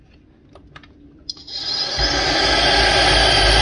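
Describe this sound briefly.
Belife BVC11 cordless stick vacuum's brushless motor starts after a few faint clicks.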